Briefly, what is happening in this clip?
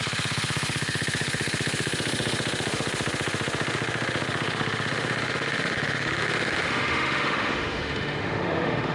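Jintian 165F single-cylinder, air-cooled 199cc diesel engine on a mini bike, just started by hand crank. It runs with a rapid, even diesel knock.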